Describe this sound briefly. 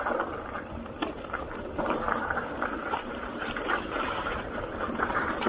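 Steady rolling and rattling noise of a bicycle ride.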